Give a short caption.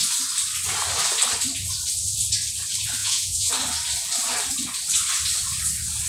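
Close-up eating sounds: wet chewing, lip smacks and fingers working in rice and stewed milkfish (paksiw na bangus), heard as many short sharp clicks over a steady hiss.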